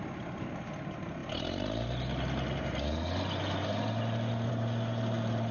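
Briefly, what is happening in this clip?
New Holland Clayson 1545 combine harvester at work, its diesel engine running under load with the cutter and threshing machinery going. The engine note shifts several times.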